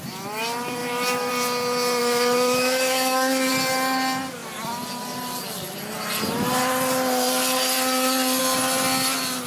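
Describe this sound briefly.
Small high-revving two-stroke gas engine of a 1/5-scale radio-controlled 4x4 race car.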